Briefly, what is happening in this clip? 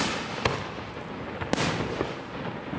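Large class F4 display fireworks.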